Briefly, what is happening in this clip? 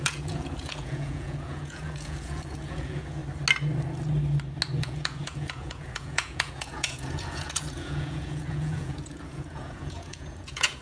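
Small hammer tapping on the edge of a slab of roasted multani mitti (fuller's earth clay), splitting off its layers.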